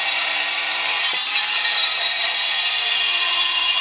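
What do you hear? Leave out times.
Milwaukee M18 Fuel 9-inch cordless cutoff saw, fitted with a Roc Crusher Supreme segmented diamond blade, wet-cutting through a concrete paver.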